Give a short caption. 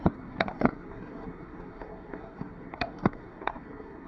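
Bicycle rolling along a paved path, its frame and parts rattling in sharp, irregular clicks, over a steady high whine.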